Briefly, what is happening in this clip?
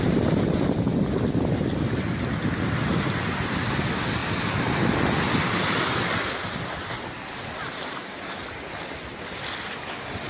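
Small surf washing up onto a sandy beach with foam rushing over the shallows.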